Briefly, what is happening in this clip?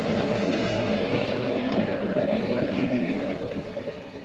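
BMW R1250GS boxer-twin motorcycle being ridden.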